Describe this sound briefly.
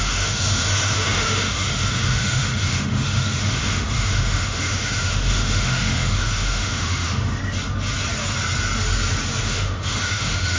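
1/28-scale RC drift car sliding its tyres around a printed track mat, a steady rubbing hiss that holds at an even level.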